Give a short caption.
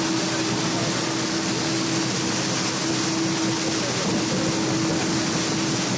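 Floodwater rushing and churning as a truck ploughs through it, over the steady hum of the truck's engine.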